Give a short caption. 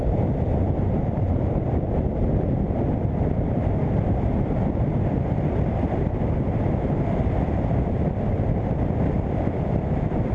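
Steady wind rush over the microphone of a BMW F800GS motorcycle riding along at speed, with the bike's engine running beneath it.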